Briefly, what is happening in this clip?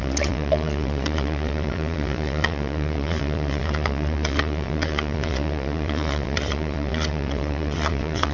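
Electric pottery wheel running with a steady low hum, with light, irregular clicks and wet slaps as hands and a rib work the spinning clay.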